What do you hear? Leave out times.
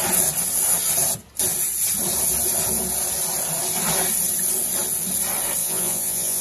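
Water hissing out of a garden hose's pistol-grip spray nozzle onto fish fillets as they are rinsed.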